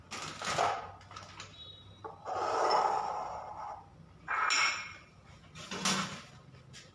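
Ceramic bowls and a metal whisk being handled on a wooden countertop: a few knocks and clinks, some of them ringing briefly, and a longer scraping slide about two and a half seconds in.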